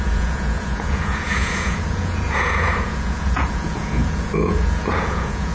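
A person smoking a cigarette and sipping coffee: breathy puffs of drawing in and blowing out smoke, a gulp about four and a half seconds in, and two sharp clicks, over a steady low hum.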